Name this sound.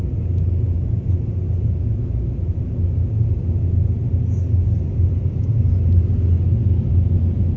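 car wash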